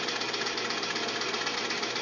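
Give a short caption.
Film projector running with a steady, fast mechanical clatter.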